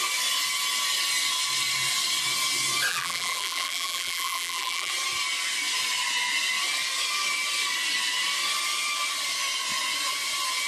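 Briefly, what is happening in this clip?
Small FPV quadcopter's motors and propellers whining at a steady high pitch that wavers slightly as the throttle is worked.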